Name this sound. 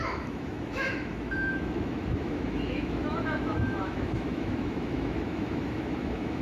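child voice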